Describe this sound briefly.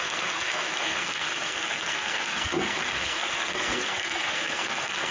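Water running steadily down a stainless-steel sluice box over gravel, with a few brief sharp clicks and knocks of stones and metal as the sluice is handled.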